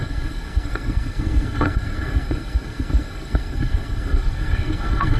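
Low, uneven rumble with a few faint clicks and taps from the fishing rod, reel and line being handled close to the microphone.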